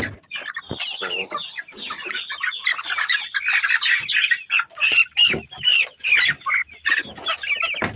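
A flock of chickens clucking and calling over one another as they feed at a trough, with a few dull knocks among the calls.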